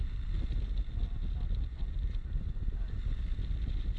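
Royal Enfield Himalayan motorcycle on the move: wind rumbling on the rider's microphone over the engine and road noise, steady throughout.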